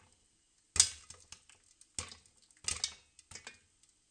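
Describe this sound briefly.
Popcorn popping in a covered stainless-steel pot with a glass lid.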